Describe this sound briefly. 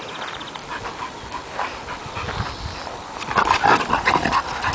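American Staffordshire terriers wrestling: dog panting and short vocal sounds.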